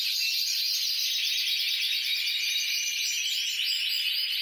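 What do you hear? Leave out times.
A group of caged Spanish Timbrado canaries singing all at once in a continuous, dense chorus of high, rapid trills, very metallic in tone.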